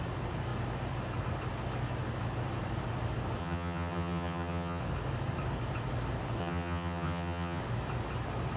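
Steady low mechanical hum, even throughout with no distinct events.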